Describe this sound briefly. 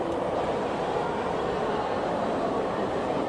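Steady, loud noise of a heavy downpour heard from behind a window, mixed with a low murmur of voices.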